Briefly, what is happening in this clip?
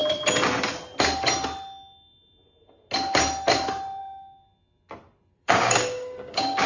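1976 Bally Flip Flop electromechanical pinball machine in play: rapid clacking of its flippers, bumpers, relays and score reels, mixed with chime bells ringing at several pitches. The action comes in clusters with a few short lulls.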